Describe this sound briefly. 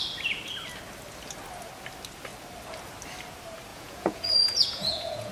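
Songbird calls.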